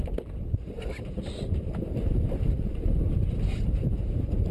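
Wind buffeting the microphone aboard a sailboat under way, a low rushing noise that swells a little after the first couple of seconds, with a few sharp clicks and knocks from the boat.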